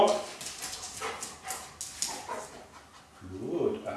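A black Labrador vocalising in short bursts as it runs across a tiled floor to its handler.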